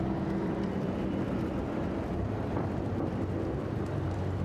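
Street traffic: cars passing and idling, a steady rushing noise with a low engine hum underneath.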